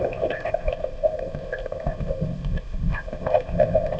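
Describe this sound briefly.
Swimming-pool water heard from a microphone underwater: muffled, continuous gurgling and bubbling with scattered small clicks.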